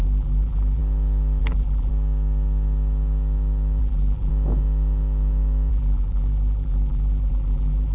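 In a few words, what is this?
mains hum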